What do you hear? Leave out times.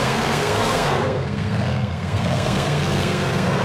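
Demolition derby pickup truck engines revving hard, several at once, their pitch rising and falling as the trucks push and ram, with brief let-offs of the throttle a few times.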